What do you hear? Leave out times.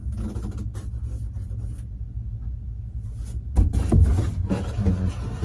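Long cardboard shipping box being handled: cardboard rubbing and scraping as the lid is worked loose.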